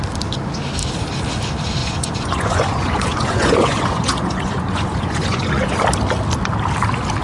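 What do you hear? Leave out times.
A kayak being paddled: water trickling and splashing lightly around the paddle and hull, with a few small knocks, over a low steady rumble.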